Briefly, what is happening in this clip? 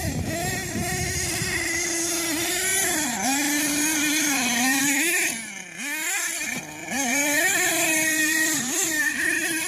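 HPI Savage 4.6 nitro RC truck's small two-stroke glow engine running, its pitch rising and falling over and over as the throttle is opened and closed while the truck drives.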